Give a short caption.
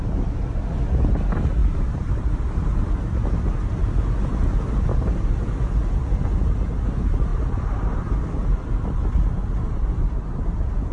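Steady in-cab rumble of a 1996 single-cab pickup cruising at highway speed: engine, tyre and wind noise together.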